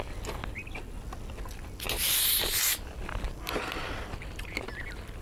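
Screw cap of a plastic soda bottle twisted open: the carbonation lets go in a loud hiss about one and a half seconds in that lasts about a second, then a fainter hiss follows. A low rumble of wind runs underneath.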